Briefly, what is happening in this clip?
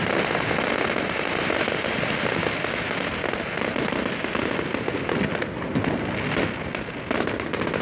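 Fireworks display: a dense, continuous run of aerial shell bursts, bangs and crackling.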